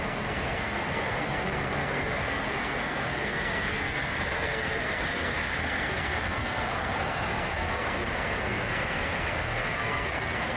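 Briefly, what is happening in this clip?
Steady rush and splash of water from decorative fountain jets.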